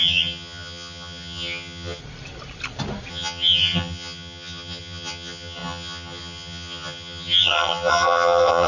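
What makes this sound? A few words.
chicken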